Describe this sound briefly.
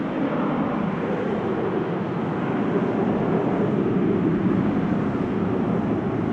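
Jet aircraft engines running at an airport.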